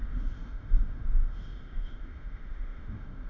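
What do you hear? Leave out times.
Wind gusting on the microphone, uneven low buffeting over a steady hiss of surf.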